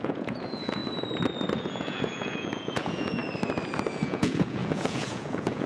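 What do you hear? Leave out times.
A fireworks display.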